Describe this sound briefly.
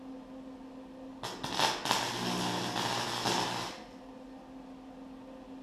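Steady low electrical hum from a small wire-feed welder.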